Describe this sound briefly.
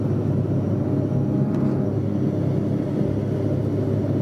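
Bombardier Q400 turboprop heard from inside the cabin during lift-off and climb: its Pratt & Whitney PW150A engines and propellers make a steady, loud low drone with rushing noise.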